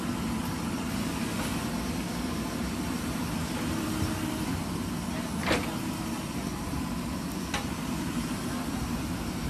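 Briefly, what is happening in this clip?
JCB backhoe loader's diesel engine running steadily under load as the backhoe digs, with a faint hydraulic whine. A few sharp metal knocks from the bucket and boom cut through.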